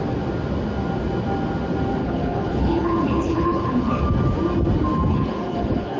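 Steady running hum of a stationary E7-series Shinkansen train at the platform with its doors open, over station ambience, with a few faint held tones. A couple of short low bumps come about five seconds in.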